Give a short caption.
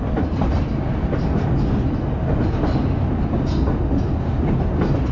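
Narrow-gauge White Pass and Yukon Route passenger train rolling along the track, heard from aboard: a steady low rumble of wheels on rail with irregular clicking and clatter.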